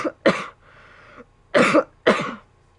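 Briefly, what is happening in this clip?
A woman coughing.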